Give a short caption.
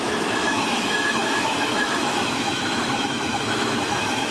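Berlin S-Bahn class 481/482 electric multiple unit approaching and passing close by.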